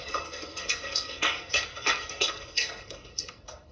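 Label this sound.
applause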